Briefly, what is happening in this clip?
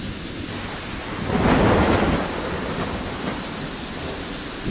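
Thunderstorm.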